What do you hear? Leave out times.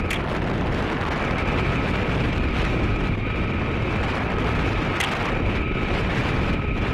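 Steady rushing of air over the onboard camera's microphone on the descending Stiga rocket.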